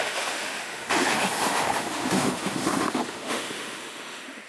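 A canoe used as a sled scraping and hissing fast over snow, growing loud about a second in, with a heavy thump midway as it crashes and the riders spill out, then dying away.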